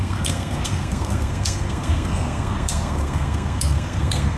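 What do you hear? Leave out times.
Close-miked chewing of raw water chives, with scattered light clicks over a steady low hum.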